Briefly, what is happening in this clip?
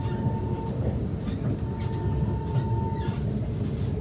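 Kawasaki C151 metro train running between stations, heard from inside the passenger car.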